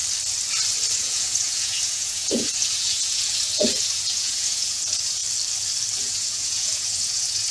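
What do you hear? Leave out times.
Whole red snapper coated in spice masala shallow-frying in a little oil on a low flame: a steady, faint, high sizzle.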